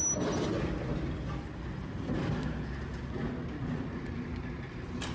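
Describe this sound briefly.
Steady low rumble of vehicle traffic.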